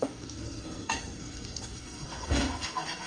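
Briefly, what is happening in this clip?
Flour being whisked into melted butter in a pot to start a roux.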